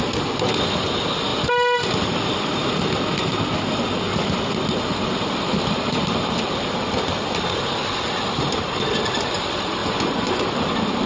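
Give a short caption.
A 7¼-inch gauge miniature train running along the track, its wheels rumbling over the rails with scattered clicks.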